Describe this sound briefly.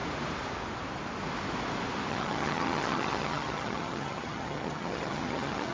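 Steady rush of water and wind as a coastal ship's bow cuts through calm sea, the bow wave spraying along the hull.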